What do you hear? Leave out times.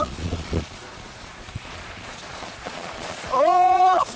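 Snow hissing and scraping under a person glissading on their backside down a snow slope.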